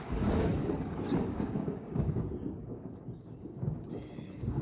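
Thunder rumbling: a sudden loud onset just after the start, then a long, deep, uneven roll that carries on.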